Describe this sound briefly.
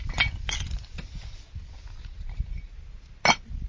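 A metal shovel scraping and digging into loose broken stone and gravel, with rock fragments clinking and clattering against each other and the blade. The strikes come irregularly, in clusters, throughout.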